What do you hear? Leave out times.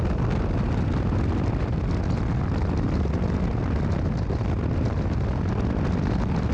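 Heavy wind noise buffeting the microphone at road speed on a Kawasaki Versys 650 motorcycle, with the parallel-twin engine's steady drone underneath.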